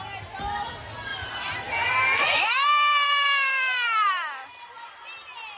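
Spectators in a gym cheering a gymnast: a long, high-pitched "woo"-style shout rises about one and a half seconds in, is held for over two seconds and falls away, over background chatter.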